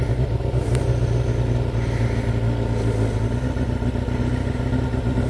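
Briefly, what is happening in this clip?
Motorcycle engine running as the bike rides along, heard from the rider's seat with road and wind noise.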